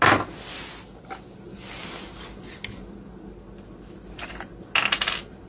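A sharp metallic clink with a short ring about a quarter second in, then near the end a quick cluster of small plastic clicks as the cap of an adhesive bottle is twisted off and set down.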